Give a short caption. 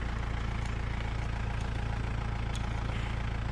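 Kubota M6040 tractor's diesel engine idling steadily, with three sharp metal clicks as fencing pliers work staples and barbed wire loose from a wooden fence post.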